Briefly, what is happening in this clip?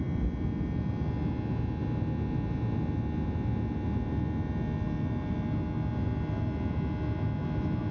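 Boeing 737-800's CFM56-7B turbofan engines at high thrust during liftoff and initial climb, heard from the cabin over the wing: a loud, steady rush of noise with several steady whining tones above it.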